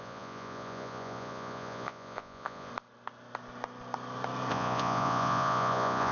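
An off-road 4x4 SUV's engine running as the vehicle drives up and passes close by on a dirt track, growing steadily louder. A quick string of sharp clicks and snaps comes about two to three and a half seconds in.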